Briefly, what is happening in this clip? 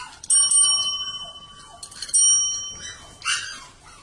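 Desk call bells struck by a kitten's paw pressing the plunger, about five bright dings that ring on and die away. Between the rings come many short, high animal cries.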